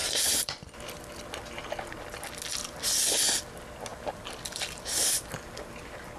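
Close-miked eating: a person slurps instant jjajang noodles and chews, with three short hissing slurps (about half a second in, near the middle, and a little later) and soft wet chewing clicks between.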